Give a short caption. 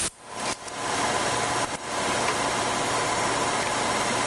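Vertical milling machine spindle running with a drill bit boring into metal stock clamped in a vise: a steady motor whine with cutting noise, broken by a few abrupt cuts.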